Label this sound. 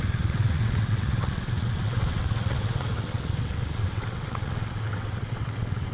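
motorcycle engine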